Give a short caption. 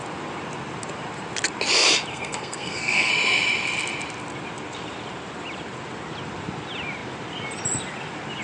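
Steady open-air background noise.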